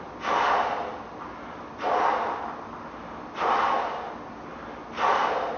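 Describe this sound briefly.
A person inflating a large balloon by mouth.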